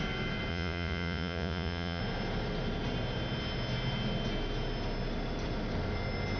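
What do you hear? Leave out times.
Helicopter in flight, heard from inside the cabin with the door open: continuous engine and rotor noise with several steady whining tones over a deep rumble.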